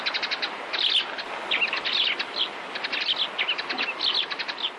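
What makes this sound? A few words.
birds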